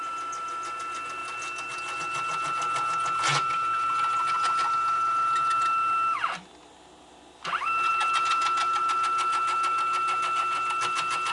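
Y-axis drive of a CNC router running its 10 TPI ball screw, a steady motor whine with a grinding, rattling racket over it and a sharp click about a third of the way in. Past the middle it winds down and stops for about a second, then winds back up as the gantry moves the other way. The owner takes the racket for bad ball screw bearings.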